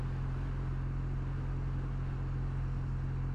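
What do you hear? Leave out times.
Kawasaki W800's air-cooled parallel-twin engine running steadily at cruising speed over a constant rush of wind and road noise.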